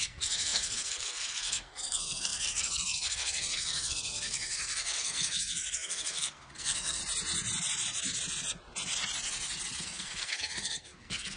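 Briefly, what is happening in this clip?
220-grit sandpaper on a hand sanding block scrubbing back and forth over polyurethane primer on a Volkswagen Amarok tailgate. It makes a steady dry hiss, broken by a few brief pauses where the strokes stop.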